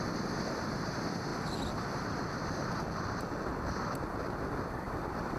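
Steady rush of airflow over the onboard microphone of a Bixler 2 RC model plane in flight, with no motor tone: the plane is gliding with its motor off.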